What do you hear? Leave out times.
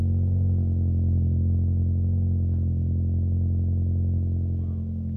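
Toyota Corolla E11's 4E-FTE 1.3-litre turbocharged four-cylinder running steadily through a 3-inch stainless steel exhaust with two Simons Turbonett mufflers and a 200-cell sports catalyst: a loud, deep, even drone from the tailpipe.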